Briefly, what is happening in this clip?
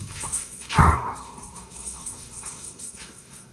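German shepherd puppy chasing a thrown ball across the room: scattered light taps and thuds of paws and ball.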